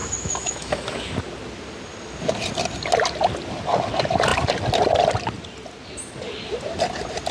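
Water sloshing and splashing in a metal pot as pieces of raw chicken are rubbed and turned over by hand in lime water, in irregular splashes that are busiest midway.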